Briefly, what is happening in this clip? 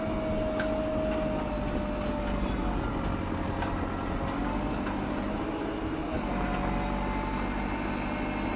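JCB backhoe loader's diesel engine running steadily, with a higher whine over it that wavers up and down in pitch.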